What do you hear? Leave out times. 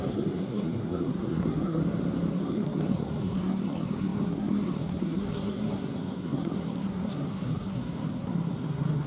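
Steady engine noise of slow, jammed traffic, with motorcycles and cars crawling past at low speed. A low engine hum runs throughout without any sharp events.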